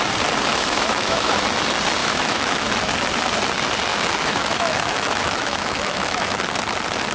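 Steady outdoor hiss on a rugby pitch, with faint, distant shouts from the players now and then.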